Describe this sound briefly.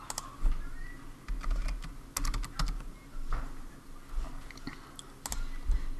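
Computer keyboard keystrokes, pressed one at a time at an uneven pace, as a short numeric verification code is typed in.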